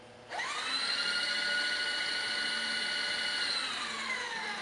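Mill table power feed motor whining as it drives the table. About half a second in, it spins up quickly to a steady high whine. Near the end it slows, the pitch falling away.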